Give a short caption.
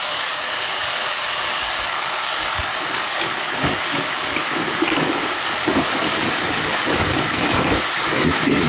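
Ground beef patties frying in a dry nonstick pan: a steady sizzling hiss.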